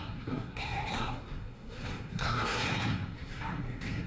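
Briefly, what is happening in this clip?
Irregular metallic knocks and clinks with a short ring after each, from hand work on a high-speed roller door's drive motor unit.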